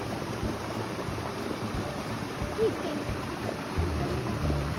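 Small mountain stream and waterfall rushing over rocks, a steady, even rush of water. A low rumble joins it near the end.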